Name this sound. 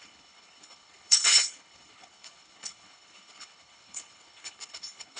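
ladle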